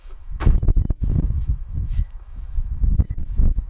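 Wind rumble on the microphone and footsteps on block paving, with a few sharp knocks a little under a second in.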